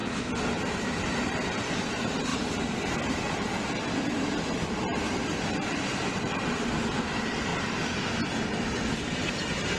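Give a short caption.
Passenger train coaches rolling past at close range.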